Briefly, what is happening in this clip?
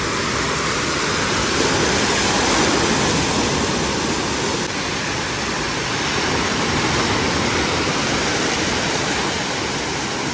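Small waves breaking and washing up the sand.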